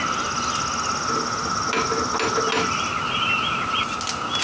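Three sharp metallic clicks about two seconds in as the spline adapter and floorboard pin are handled at the motorcycle's floorboard mount, with a few more light clicks near the end. Under them a steady high hum and birds chirping.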